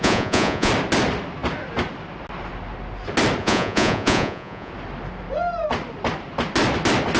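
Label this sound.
machine gun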